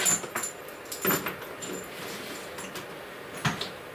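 Bundled cables and reusable plastic cable ties being handled and fastened over an aluminium case: light rattling and rustling with three sharper clicks, near the start, at about a second and near the end.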